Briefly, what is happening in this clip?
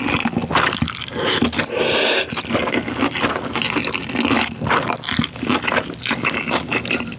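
Close-miked eating: Chapagetti black-bean instant noodles wrapped in spicy kimchi, slurped up in several loud pulls, with wet chewing and smacking between them.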